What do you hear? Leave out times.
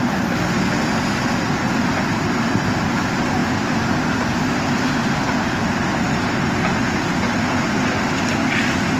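JCB 3DX backhoe loader's diesel engine running steadily under load as the backhoe arm digs soil, with a few faint knocks now and then.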